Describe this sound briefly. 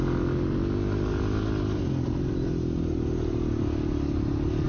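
Quad bike engine running hard on a dirt track, its revs rising and falling through the ride.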